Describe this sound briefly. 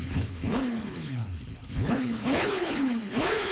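Sport bike engine idling steadily.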